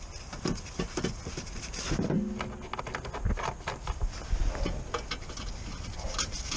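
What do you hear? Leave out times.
Metal parts and hand tools being handled under a car bonnet: scattered clinks, knocks and rubbing.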